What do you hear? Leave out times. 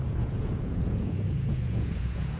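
Jet boat running upriver at speed, its 6.2-litre V8 and jet drive under steady wind buffeting on the microphone and rushing water.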